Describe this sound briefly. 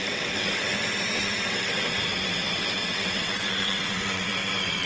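Electric hand-blender chopper running continuously, its motor blitzing chickpeas, peanut butter and oat flour into a thick dough. It makes a loud, steady motor whine over a low hum.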